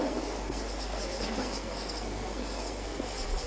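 Felt-tip marker writing on paper, faint scratchy strokes with a few small ticks near the end.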